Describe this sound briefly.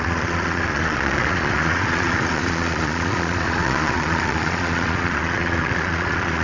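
Several garden tractors driving across grass together, their small engines running steadily with no breaks.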